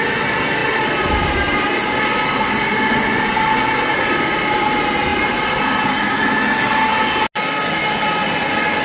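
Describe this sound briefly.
A motor running steadily with a high whine made of several steady tones.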